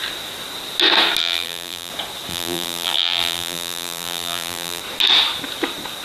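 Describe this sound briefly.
Ice cube knocking and skittering across a hardwood floor as a puppy bats and pounces on it.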